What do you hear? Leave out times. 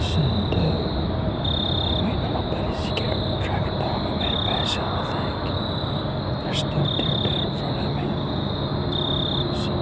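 Insect chorus.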